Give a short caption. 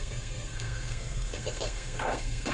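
A spatula stirs and scrapes a potato-and-egg filling in a frying pan over a low, steady sizzle.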